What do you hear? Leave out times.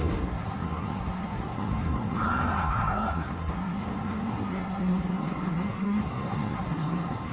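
Sound Transit Link light rail train standing at the platform with a steady low electric hum.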